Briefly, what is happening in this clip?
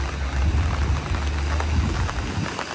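Rain falling.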